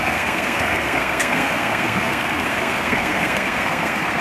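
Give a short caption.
Canal water rushing and splashing through the lower buckets of a Persian wheel, an iron bucket water wheel driven by the current; a steady, unbroken flow of water noise.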